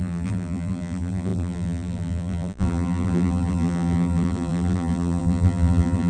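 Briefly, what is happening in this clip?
Pressure washer running.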